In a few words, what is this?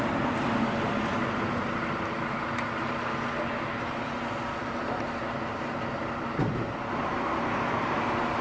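fire truck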